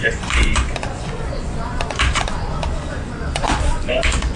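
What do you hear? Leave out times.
Stiff chrome trading cards handled and flicked through one by one, a run of irregular sharp clicks and snaps.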